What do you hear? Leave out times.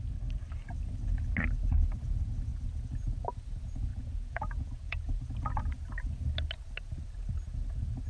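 Creek current heard underwater through a camera's waterproof housing: a steady, muffled low rumble with scattered clicks and ticks, and three louder knocks spread through.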